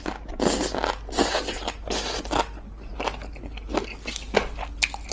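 Close-miked chewing of a mouthful of green onion kimchi (pa-kimchi): an irregular run of short, wet crunching and smacking mouth sounds.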